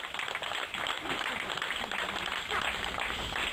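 Applause: a group of people clapping their hands, thinning out near the end, with voices mixed in.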